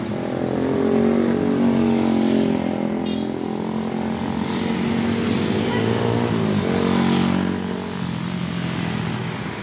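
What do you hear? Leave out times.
Busy port road traffic.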